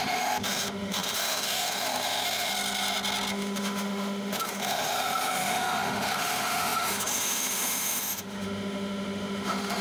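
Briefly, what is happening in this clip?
Small bandsaw running with a steady motor hum, its blade cutting a thin copper strip held on a wooden block, the rasping cut starting and stopping again and again.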